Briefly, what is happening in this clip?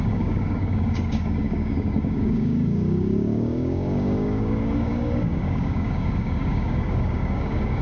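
Motorcycle engine idling steadily.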